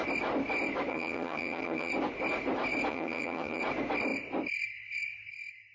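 Crickets chirping in a steady, even rhythm of about two chirps a second, fading out about four and a half seconds in.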